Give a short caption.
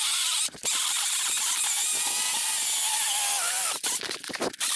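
Electric pole saw running at full speed, its chain cutting through a thick tree trunk with a steady high-pitched whine.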